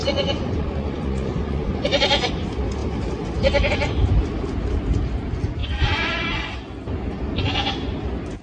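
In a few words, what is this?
goat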